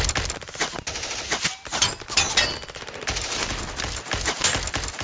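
Rapid automatic gunfire from several guns firing at once, a dense stream of shots with a short lull about one and a half seconds in.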